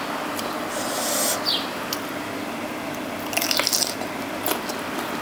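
Close-up eating sounds: wet chewing and mouth smacks from a mouthful of rice noodles and fish, in short scattered clicks and slurps, over a steady fan hiss.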